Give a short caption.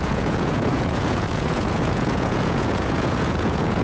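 Ultralight aircraft in flight, heard from on board: its engine runs steadily under a heavy rush of wind on the microphone.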